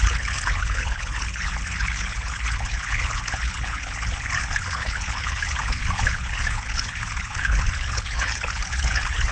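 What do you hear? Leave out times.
Small woodland stream trickling and splashing over a low drop, a steady rushing babble of water.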